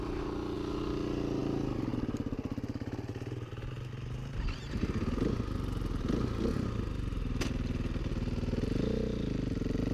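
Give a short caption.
Dirt bike engines idling, the nearest a KTM 500 EXC's single-cylinder four-stroke.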